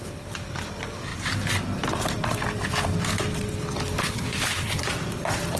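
Hands rubbing turmeric powder into a raw fish in a plastic food tub, with wet handling noise and scattered clicks and knocks of the tub, the sharpest near the end.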